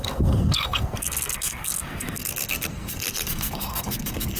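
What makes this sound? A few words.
spray bottle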